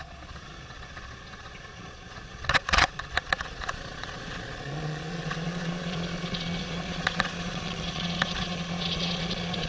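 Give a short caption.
Motorcycle engine running on the move.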